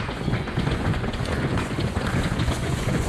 mettmann, mittelstrasse, schritte und rollen
schritte und gezogene rollkoffer auf kofsteinpflaster
- soundmap nrw
project: social ambiences/ listen to the people - in & outdoor nearfield recordings